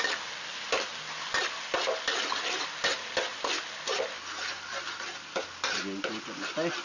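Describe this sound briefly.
Metal spatula scraping and clacking against a metal wok while stir-frying, over a steady sizzle of frying food.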